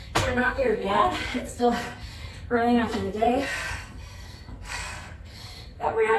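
A woman's breathless voice in two short stretches of words or gasps during hard exercise, over a steady low hum.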